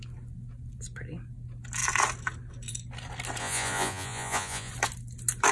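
Plastic bag crinkling and rustling as jewelry is handled, with a louder rustle about two seconds in, a steadier stretch after, and the loudest sharp crinkle just before the end.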